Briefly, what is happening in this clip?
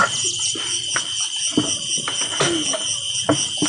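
A wooden stick scraping and knocking in loose soil as a small hole is dug by hand.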